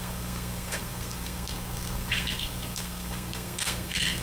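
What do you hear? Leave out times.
Foil trading-card pack being slit open with a small plastic opener and the cards slid out.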